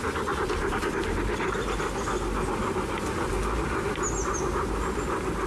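A dog panting rapidly, an even, quick run of breaths that goes on through the whole stretch.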